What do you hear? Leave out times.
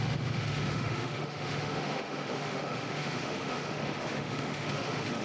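DRS Class 68 diesel locomotive's Caterpillar V16 engine working hard as it pulls the train away.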